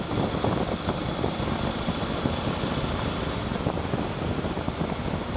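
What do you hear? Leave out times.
Motorcycle being ridden at road speed, its engine running steadily under heavy wind noise on the microphone.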